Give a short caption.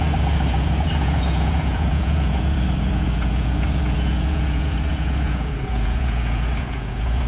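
Caterpillar D4H crawler bulldozer's diesel engine running steadily under load as the dozer pushes a blade of earth.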